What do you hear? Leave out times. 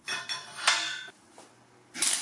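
A few metallic clanks.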